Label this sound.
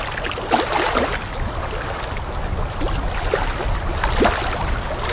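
aquarium water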